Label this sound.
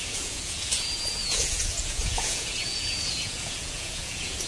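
bird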